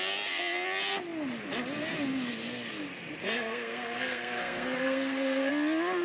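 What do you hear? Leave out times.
Formula SAE student race car's engine revving up and down as the car drives hard. Its pitch drops sharply just as the car passes close by.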